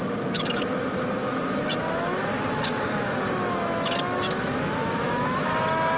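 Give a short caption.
Cummins diesel pickup running down the highway under a towing load: steady engine and road noise with a pitched tone that slowly rises and falls.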